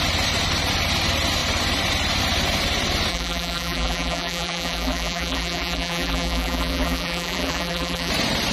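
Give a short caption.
Homemade band sawmill running steadily as its blade saws lengthwise through a large log: an even mechanical hum with a steady high hiss of the cut.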